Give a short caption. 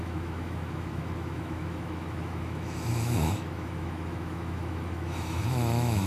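A young man snoring loudly in deep sleep.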